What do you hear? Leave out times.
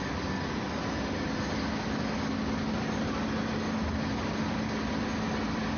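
Automatic horizontal hydraulic baler running: a steady mechanical hum with a faint higher whine that comes and goes.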